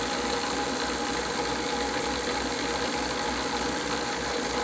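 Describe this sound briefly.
DoAll drill press running steadily at its top speed of about 3,530 RPM while a number 76 drill bit in a pin vise drills through quarter-inch mild steel plate.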